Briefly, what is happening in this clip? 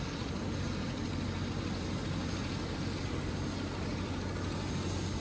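Steady drone of an aircraft's engines heard from inside the cabin in flight, with a constant low hum under a broad rushing noise.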